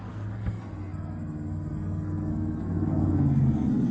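A motor vehicle's engine running close by, a steady low hum that grows louder and rises in pitch toward about three and a half seconds in, then eases a little. A single sharp pop sounds near the start.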